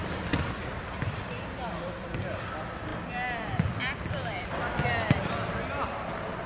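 Echoing sound of a large indoor ice rink: a steady low rumble with scattered thumps, a sharp knock about five seconds in, and distant voices.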